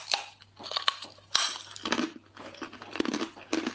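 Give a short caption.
Hard ice being bitten and chewed: a quieter opening.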